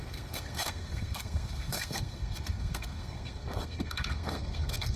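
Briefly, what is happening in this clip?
Bricklaying: a steel trowel scraping and scooping mortar and tapping hollow clay bricks as they are set in place. The result is irregular sharp clicks and scrapes over a steady low rumble.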